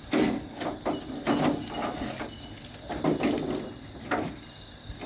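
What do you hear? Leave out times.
Scattered clinks and knocks of spanners and brass steam fittings being handled and tightened on a steam locomotive's running board.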